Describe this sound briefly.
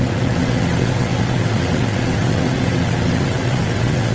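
Window air conditioner running with a steady low hum.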